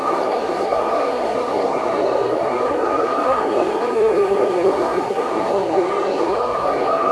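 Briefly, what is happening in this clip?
Kirby Heritage II upright vacuum cleaner running with the Rug Renovator shampoo attachment: a steady motor whine.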